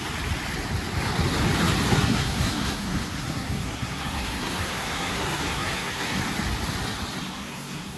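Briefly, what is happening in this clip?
Sea waves breaking and washing against a rocky shore.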